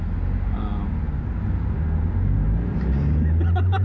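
Car engine and road noise heard from inside the cabin while driving, a steady low hum whose pitch rises and grows louder about three seconds in as the car picks up speed.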